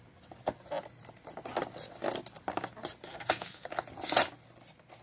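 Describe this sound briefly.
Pokémon TCG Orbeetle V box packaging being opened by hand.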